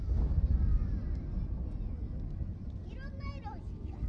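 Deep boom of a large aerial firework shell bursting, heaviest in the first second and a half and slowly dying away. Spectators' voices follow near the end.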